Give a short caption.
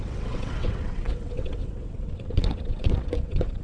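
Bicycle rattling and clicking as it rides over a bumpy dirt track, over a steady low rumble of tyres and wind on the mount-level microphone.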